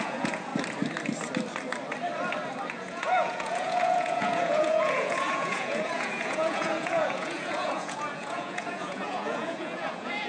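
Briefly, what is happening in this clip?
Crowd chatter: many overlapping voices of spectators and coaches talking and calling out around a grappling match in a large hall.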